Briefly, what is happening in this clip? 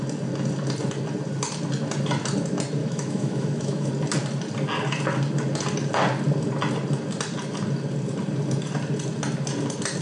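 Fire crackling: irregular small pops and snaps over a steady low rumble.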